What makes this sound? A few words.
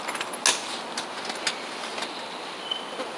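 keys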